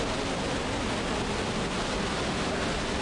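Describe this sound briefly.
Waterfall roaring close by: a loud, steady rush of falling water.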